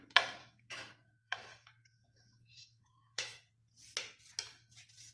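Metal spoons clinking and scraping against dinner plates while rice and daal are eaten: a string of sharp, irregularly spaced clinks over a faint steady low hum.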